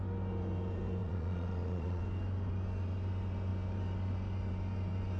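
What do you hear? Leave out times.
Engine of a sidewalk snow-clearing machine running steadily under load, heard from inside its cab.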